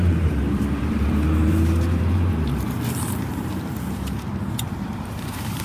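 A motor vehicle's engine running with a steady low hum that stops about three seconds in, leaving faint outdoor background noise.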